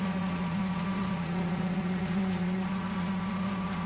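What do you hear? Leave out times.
Kubota tractor's diesel engine and rear rotary mower running steadily under load while cutting tall grass, a continuous even drone with no breaks.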